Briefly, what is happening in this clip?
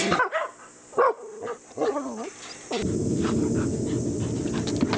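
Dogs barking and whining in short, high yips, one after another.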